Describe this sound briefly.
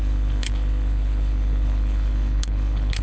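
Computer mouse clicking.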